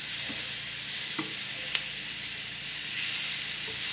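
Corn tortilla pieces and tomato purée sizzling in oil in a small frying pan, stirred with a plastic spatula that taps against the pan a few times.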